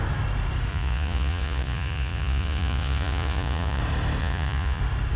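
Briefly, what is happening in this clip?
Motor scooter riding along a road.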